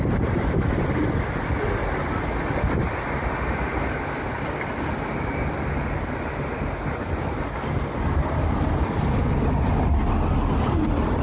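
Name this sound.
ambient noise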